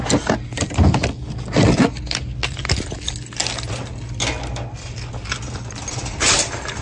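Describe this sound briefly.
Metal wire shopping cart rattling and clanking as it is pushed, with scattered knocks, over a steady low hum.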